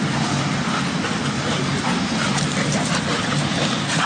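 Two dogs play-fighting: a steady low rumbling growl with scattered short scuffs and snaps.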